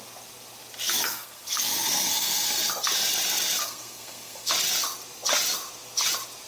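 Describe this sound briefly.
Compressed air blasting through an A/C flush gun, driving flush solvent through an A/C component in short bursts. There are two clicks.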